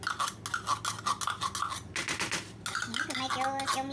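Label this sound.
tin can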